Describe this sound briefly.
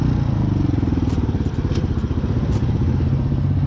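Hawk 250 dual-sport motorcycle's single-cylinder four-stroke engine running at low speed through town.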